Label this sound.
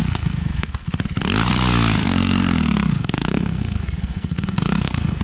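motorcycle engine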